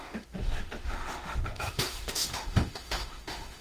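Handling noise from a handheld camera being swung about: irregular rubbing and scattered knocks with a low rumble.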